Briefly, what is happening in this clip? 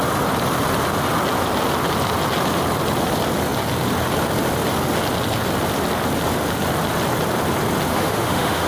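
Steady drone of a moving vehicle on the road: an even rush of tyre, engine and wind noise.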